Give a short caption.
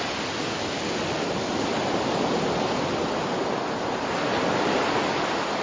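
Sea surf breaking and washing in the shallows.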